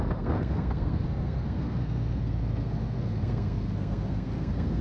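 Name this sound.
engine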